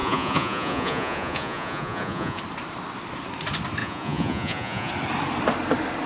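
Wind rushing on a phone's microphone, with scattered knocks and rubs from the phone being handled and swung about.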